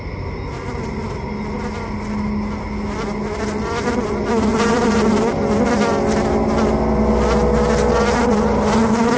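Flies buzzing, several at once, their pitch wavering up and down; the buzzing grows louder from about three and a half seconds in and eases off near the end.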